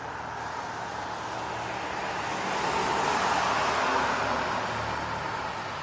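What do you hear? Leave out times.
Road traffic: two cars pass one after the other, each swelling in and fading away over a steady low engine hum.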